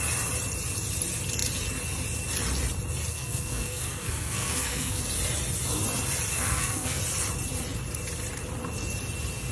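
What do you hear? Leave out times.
Kitchen sink faucet sprayer running steadily, water hissing and splashing into the sink and over wet puppies.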